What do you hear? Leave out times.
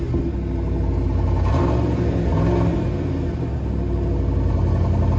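A 6.2-litre L87 V8 through a GM cat-back performance exhaust on a GMC Sierra 1500, idling between repeated quick throttle blips.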